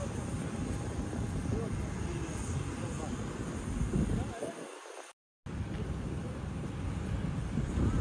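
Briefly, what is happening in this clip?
Indistinct voices over a loud, uneven low rumble, broken by three short drops to silence.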